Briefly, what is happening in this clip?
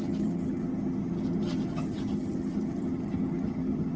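JCB backhoe loader's diesel engine running steadily under load while the backhoe bucket works gravel in a trench, with scattered knocks and clatter of stones and the bucket throughout.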